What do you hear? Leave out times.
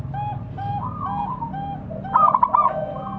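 Zebra dove (perkutut) cooing.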